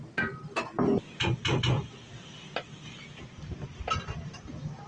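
Hands mixing flour and water into dough in a stainless steel bowl, with a quick run of about six sharp knocks and clinks against the bowl a second or so in, some briefly ringing, and one more near the end.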